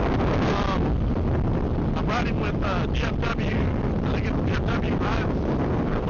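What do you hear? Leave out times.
Loud, distorted wind buffeting on the microphone of a riding dirt bike, with the Yamaha WR450F's engine beneath it at road speed.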